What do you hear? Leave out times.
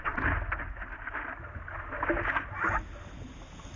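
Seawater rushing and splashing against the hull of a 12'6" scow-nosed stand-up paddleboard running downwind, with many irregular slaps and knocks as chop hits the board and the paddle strokes into the water.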